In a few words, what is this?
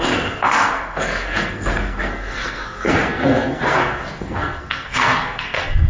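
footsteps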